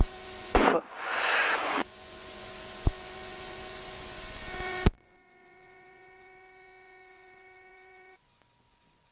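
Light aircraft's electrical and audio system during engine shutdown: a steady hiss with a few clicks ends in a sharp click about five seconds in. A steady electrical whine with several overtones follows and stops abruptly about three seconds later, leaving a faint single tone.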